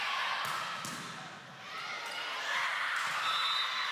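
Gym crowd and players shouting and cheering during a volleyball rally, swelling twice, with a few sharp thuds of the ball being hit.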